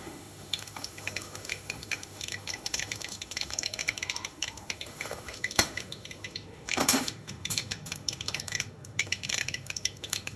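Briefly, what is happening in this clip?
A perforated steel spoon clinking and scraping against a kadhai and a steel plate as fried jackfruit pakoras are lifted out of hot oil, which sizzles underneath.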